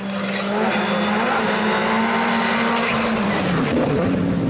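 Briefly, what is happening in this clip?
Rally cars, such as an Alpine A110 and a Škoda Fabia, taking bends on a wet tarmac stage one after another: engines revving hard, the pitch stepping up through quick gear changes and dropping as the drivers lift off.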